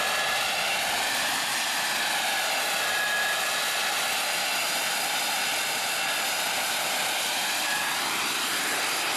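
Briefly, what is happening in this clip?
Model jet's turbine engine running at high power with a steady high-pitched whistle over a rushing roar, the tone sweeping and phasing as the jet climbs and hangs tail-down in a hover.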